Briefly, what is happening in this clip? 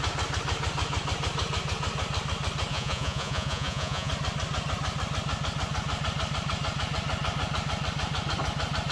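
The single-cylinder diesel engine of a two-wheel công nông tractor chugs steadily in an even, fast beat as it hauls a loaded trailer through deep mud.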